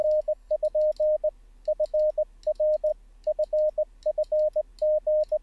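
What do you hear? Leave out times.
Hand-sent Morse code (CW) sidetone: a steady tone of about 600 Hz keyed on and off in dits and dahs, spelling out the alphabet letter by letter as a sending drill.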